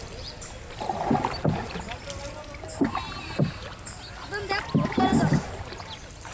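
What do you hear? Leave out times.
Small boat being paddled through still water.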